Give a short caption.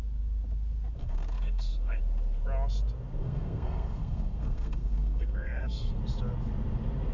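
A 2004 Seat Ibiza 1.8 20-valve turbo four-cylinder being driven, heard from inside the cabin: a steady low engine and road rumble.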